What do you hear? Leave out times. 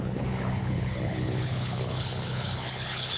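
Propeller aircraft engine running steadily with an even, droning tone.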